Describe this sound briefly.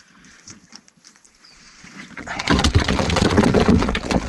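Wet monofilament gill net being handled and hauled over the side of a small fiberglass boat.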